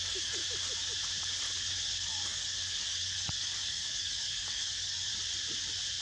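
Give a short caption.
Steady, high insect chorus, with dry leaves crackling and scattered clicks as baby macaques wrestle in the leaf litter.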